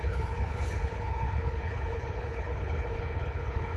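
A long train passing close by: a steady low rumble with a steady hum of several held tones over it, unbroken throughout.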